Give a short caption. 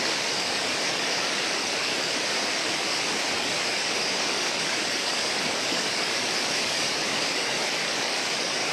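Steady rush of a whitewater river pouring through a hole and its foaming wave.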